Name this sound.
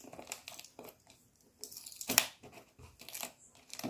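packaging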